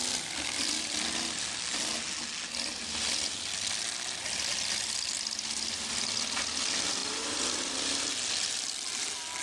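Demolition derby car engines running and revving together in a rough, steady drone, with a sharp knock about three and a half seconds in.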